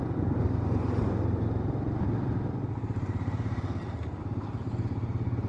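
Motorcycle engine running steadily while riding, a low hum with a fast, even pulsing, over a haze of road noise.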